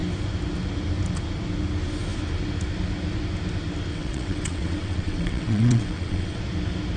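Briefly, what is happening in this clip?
Scattered single clicks of computer keyboard keys as a command is typed and entered, over a steady low hum.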